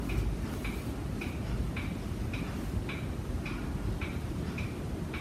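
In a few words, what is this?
ticking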